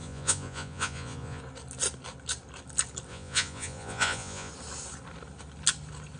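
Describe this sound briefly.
Close-miked eating: chewing and crunchy bites, including green chili peppers, with frequent clicks of chopsticks and spoons against bowls and plastic trays.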